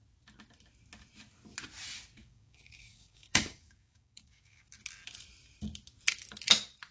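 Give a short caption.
Adhesive tape being peeled off the sides of a silicone mold box, in irregular short rips and crackles, with a few sharper clicks as the parts are handled.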